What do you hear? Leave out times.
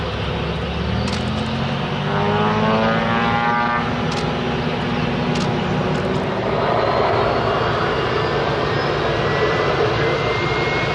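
Boeing 737-800's CFM56-7B jet engines running at taxi power: a steady jet rush with a high whine that rises slowly in pitch over the later part.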